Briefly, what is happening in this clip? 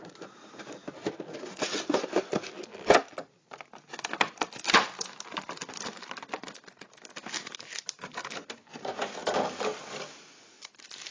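Foil Pokémon booster packs crinkling and rustling as they are handled and pulled from a metal collector's tin.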